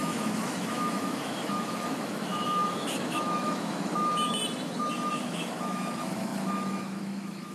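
Pitu-pitu (Bugis kite hummer, the roll-type 'Johannes 10') humming on a flying jalagundi kite: a steady low drone, with a regular short high beep about every two-thirds of a second. The owner finds its tone at this stage somewhat kecapi-like rather than deep and gong-like.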